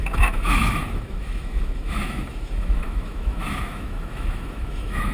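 A tired climber's breathing: about five soft breaths, one every second or so, over a low rumble of wind on the microphone.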